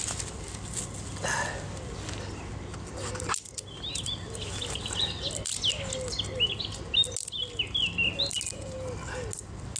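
Small birds chirping, over a run of sharp snaps and clicks from twigs being fed into a small folding wood-burning camp stove, the loudest snap just before three and a half seconds in.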